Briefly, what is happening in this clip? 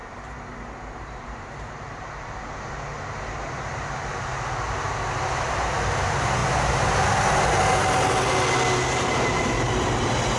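A diesel freight locomotive approaches and passes.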